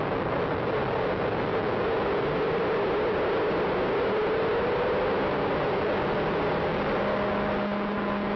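Twin electric motors and propellers of an FPV model plane heard from the onboard camera on the take-off run: a loud, steady whir with a hum that rises slightly in pitch midway, then settles with a steady low tone near the end.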